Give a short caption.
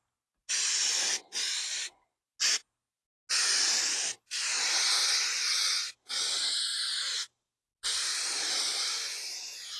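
Aerosol spray can of textured paint hissing in a string of short bursts, each stopping sharply, as a textured coat is laid on and evened out.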